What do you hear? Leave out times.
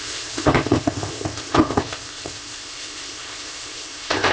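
Diced onion sizzling steadily in a stainless steel pan on a gas burner whose heat has just been turned down a little.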